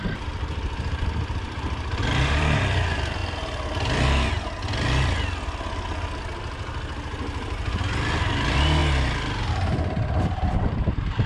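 Motorcycle engine revving up and falling back several times as it is ridden over a bumpy dirt track, the throttle opened and closed in short bursts, over a steady low rumble.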